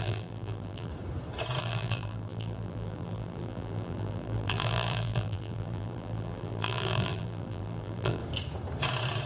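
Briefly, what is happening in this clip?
Chain hoist's hand chain rattling through its sheave as it is pulled hand over hand, lifting a Prius engine out of the engine bay.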